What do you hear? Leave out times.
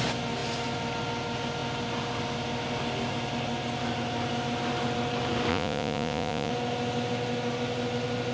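A steady mechanical hum made of several fixed tones.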